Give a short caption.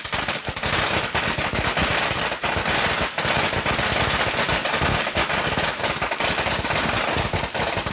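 500-gram ground-shower firework fountain spraying sparks.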